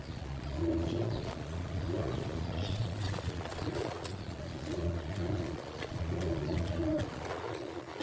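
Doves cooing: short low calls repeated every second or so over a steady low background hum.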